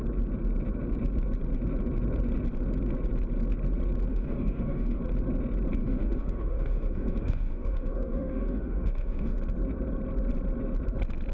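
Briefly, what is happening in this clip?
Wind rushing over the microphone of a handlebar-mounted action camera on a fast bicycle descent, a loud, steady, deep rumble.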